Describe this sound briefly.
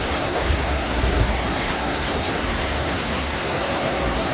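Water running and splashing down small rock cascades, a steady even hiss.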